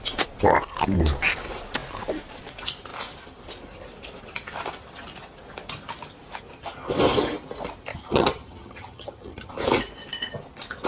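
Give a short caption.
Eating sounds: chopsticks clicking against bowls and plates at irregular intervals, mixed with chewing and slurping of soup.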